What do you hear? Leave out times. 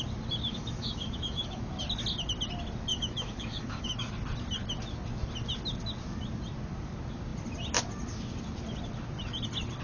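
A brood of baby chicks peeping.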